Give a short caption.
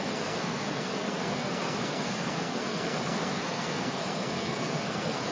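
Waterfall in full flood, a heavy torrent falling down a rock face.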